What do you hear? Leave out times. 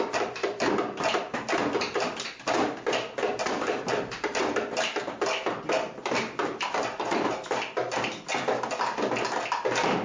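Junk-band percussion: household objects such as plastic tubs and foil trays being tapped and struck in rhythm.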